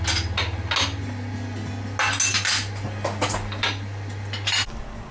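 Ceramic plates and metal cutlery clinking and clattering as dishes are rearranged in a dishwasher: a scatter of sharp clinks, with a quick flurry about two seconds in.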